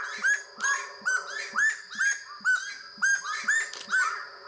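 Bird calls: a continuous run of short chirped notes, about two strong notes a second, with other notes overlapping between them.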